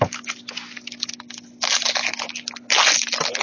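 Foil wrapper of a Topps Chrome football card pack crinkling as it is opened, in dense bursts of crackling about one and a half and two and a half seconds in, with a single soft knock shortly after the start.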